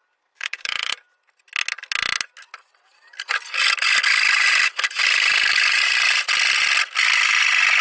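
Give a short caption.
Thin pine wine-box panels creaking and squeaking in short bursts as they are handled.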